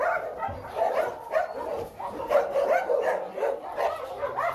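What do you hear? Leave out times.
A pack of shelter dogs barking and yipping together in a dense, overlapping chorus that never lets up.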